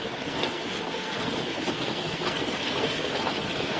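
Knife cutting through the tough skin of a pineapple in short, soft crunching strokes, over a steady rushing background noise.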